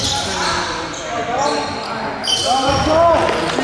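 Basketball dribbled on a hardwood gym floor during play, echoing in a large gymnasium, with short sneaker squeaks on the floor, loudest about two and a half seconds in.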